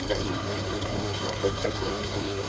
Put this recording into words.
laundy at sunday noon, the recorder turns a rather boring activity into a sonic experience.